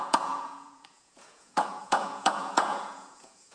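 Small hammer tapping a screwdriver against the steel lock tabs on the fan hub bolts, bending the tabs straight to free the bolts. The metal rings briefly at each strike, about eight taps in bunches of two to four.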